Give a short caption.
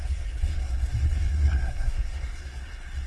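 Pickup truck engine running at low speed as the truck backs slowly, with a low, uneven rumble.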